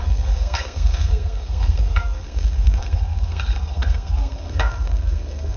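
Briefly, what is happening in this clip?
Food frying and sizzling in a pan while a metal spatula stirs it, with many irregular sharp clinks of metal on metal that ring briefly. A heavy steady low rumble runs underneath.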